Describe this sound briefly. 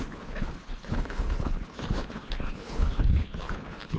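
Footsteps of a hiker walking at a steady pace on a dirt forest trail: boots thudding and scuffing on the soil.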